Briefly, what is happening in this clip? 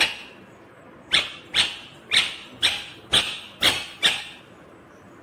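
Indian ringneck parakeet calling: a quick flurry of high, gliding chirps.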